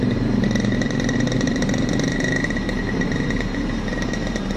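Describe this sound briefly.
Vehicle engines running: a motorcycle engine idling close by, with a Mitsubishi Fuso truck's diesel engine moving slowly ahead.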